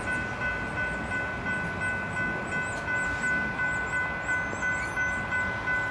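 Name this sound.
crossing bell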